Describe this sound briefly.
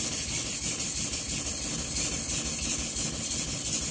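Kitchen knife blade being ground on a whetstone.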